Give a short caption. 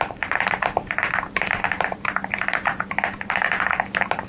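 Fast, continuous typing on a LEOBOG Hi75 aluminium mechanical keyboard.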